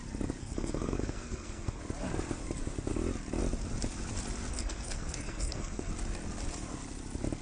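Off-road motorcycle engine running at low revs, the pitch rising and falling with small throttle changes as the bike picks its way along a slippery, muddy rut. Short knocks and rattles from the bike come through over the rough ground.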